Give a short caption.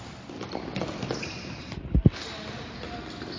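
Ball hockey play: scattered clacks and taps of sticks and ball.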